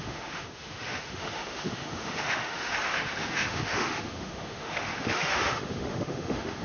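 Wind rushing over the microphone of a moving skier, with skis hissing and scraping over packed snow in several louder swells about 2.5, 3.5 and 5.5 seconds in.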